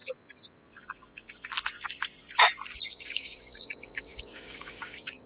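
Cat eating wet food from a stainless steel bowl: an irregular string of wet chewing and licking clicks and smacks, the loudest about two and a half seconds in.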